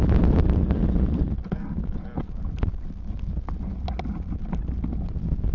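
Wind buffeting the microphone and a bicycle rattling as it is ridden along a rough dirt trail. The rush of wind drops about one and a half seconds in, leaving scattered clicks and knocks from the bike over the ground.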